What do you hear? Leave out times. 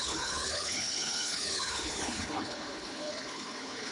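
Haas CL-1 CNC lathe running through a program without a part: its motor drives whine, the pitch ramping up and down over and over as the axes traverse the gang-tool plate and the speed changes.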